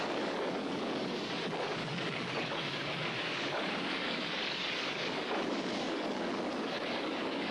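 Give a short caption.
Loud, steady rushing roar of a demolition blast's smoke and debris cloud, with wind buffeting the microphone.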